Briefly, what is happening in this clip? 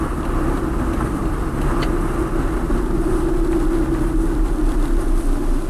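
Steady road and engine noise of a car driving, heard from inside the cabin: a low rumble with tyre hiss.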